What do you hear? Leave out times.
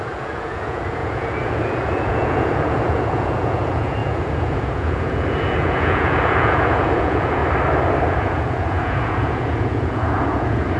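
Boeing 737-500's two CFM56-3 turbofan engines spooling up to take-off thrust.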